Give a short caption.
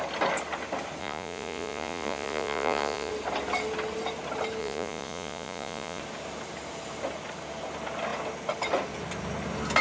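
Volvo excavator's engine and hydraulics running with scattered clanks.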